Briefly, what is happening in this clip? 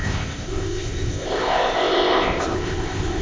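Freight cars of a passing manifest train rolling by with a steady rumble and wheel clicks over the rail joints, with a couple of sharp clanks.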